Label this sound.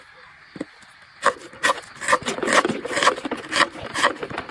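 knife chopping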